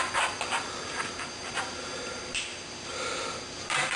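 Gloved hands winding stiff stainless steel wire tightly around a notched plexiglass electrolyzer core: bursts of rustling and scraping with sharp clicks, one clear click about two and a half seconds in.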